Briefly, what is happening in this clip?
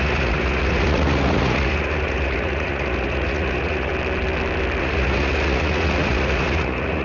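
Paramotor engine and propeller running steadily in flight, heard loud from the pilot's seat.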